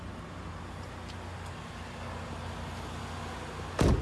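The 2015 Nissan Pathfinder's engine idling, a steady low hum. A sharp thump comes right at the end.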